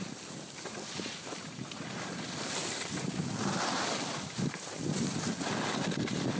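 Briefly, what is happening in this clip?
Wind buffeting a phone microphone during a ski run downhill.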